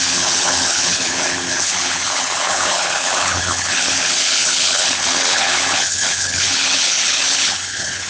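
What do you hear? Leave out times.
Vacuum cleaner switched on.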